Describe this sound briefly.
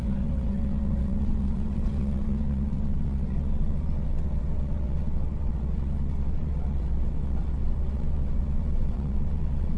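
Cabin noise on the upper deck of a moving New Routemaster diesel-electric hybrid double-decker bus: a steady low drone of the drivetrain and road.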